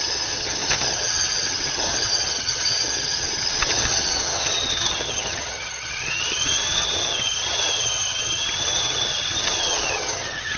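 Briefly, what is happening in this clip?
Electric RC short-course truck's motor and drivetrain whining, the pitch rising and falling again and again with the throttle, over tyre noise on gravel.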